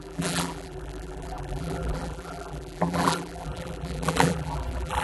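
A few faint, short scuffs and taps with quiet between them: a felt-tip marker marking an outlet spot on a wooden wall stud, and hands on the framing.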